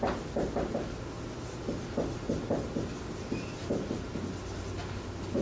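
Dry-erase marker writing on a whiteboard: a run of short strokes in quick clusters, with brief pauses between them.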